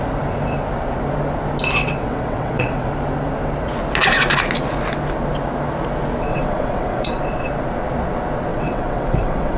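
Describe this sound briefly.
Small handling sounds while a moss terrarium is put together: scattered light clicks and taps against a glass jar and a plastic tray.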